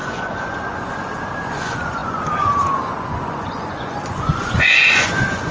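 A faint wailing siren of an emergency vehicle, its pitch slowly rising, holding and falling, twice over. About four and a half seconds in comes a short loud burst of voice.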